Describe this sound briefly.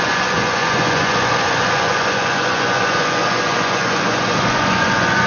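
Ford F-150 pickup's engine idling steadily under the open hood.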